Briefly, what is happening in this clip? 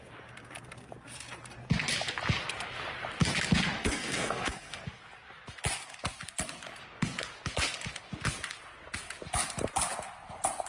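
Many black-powder muzzleloading muskets firing along a line, loud irregular shots that overlap in a steady crackle of gunfire, some louder than others.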